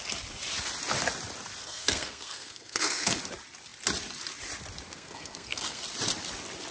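Dry grass, twigs and leafy brush rustling and snapping as people push through dense undergrowth on foot, with irregular crunching footsteps.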